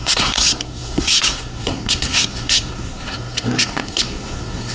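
Shetland sheepdog puppies, four weeks old, scrabbling and wrestling on a quilt: a quick run of short scratchy rustles that stops after about four seconds.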